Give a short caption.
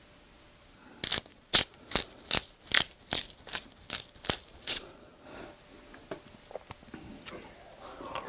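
Grinder cap on a bottle of whole black peppercorns being worked over the eggs.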